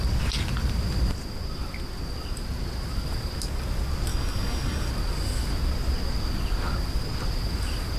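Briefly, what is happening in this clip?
Insects chirring in a steady high-pitched drone, with a low rumble underneath and a few light clicks as grilled mussel shells are handled.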